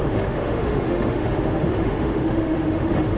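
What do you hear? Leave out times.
Car engine and tyre noise heard from inside the cabin, driving slowly along a narrow lane, steady throughout.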